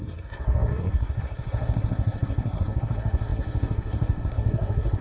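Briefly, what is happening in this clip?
KTM Duke motorcycle engine running at low speed.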